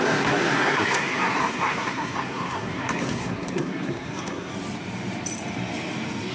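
Small metal clips and screws being pried off a dashboard frame with a screwdriver and set down on a tiled floor: scattered light clicks and scrapes, with one sharp metallic clink a little before five and a half seconds in. The sound drops away suddenly near the end.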